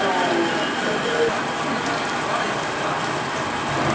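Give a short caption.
Steady mechanical noise of processing machinery running, with indistinct voices talking underneath.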